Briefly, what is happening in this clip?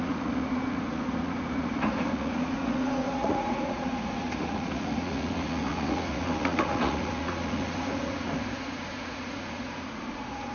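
Tracked excavator's diesel engine running steadily under load as it digs in wet clay, with a few sharp clanks.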